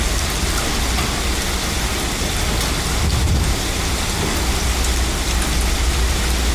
Soundscapes > Urban
Garbage Truck in the Rain
The stereo sound of a garbage truck making its way down the street that takes place every other Thursday at 11:30am here in the rainy PNW. Captured on Zoom F3 with SO.1 omni mics outside of my kitchen window onto the alley.